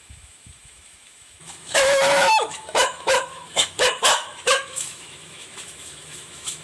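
A dog gives one drawn-out yelp about one and a half seconds in, then barks about five times in quick succession.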